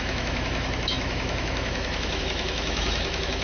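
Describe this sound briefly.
Stick arc welding on a square-tube iron railing frame: the arc gives a steady crackling hiss over a low hum.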